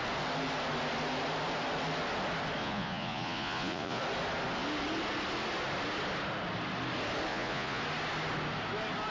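Several monster trucks' supercharged V8 engines running loud and revving as they drive around the dirt floor, with rising revs about three and a half seconds in and again near the end.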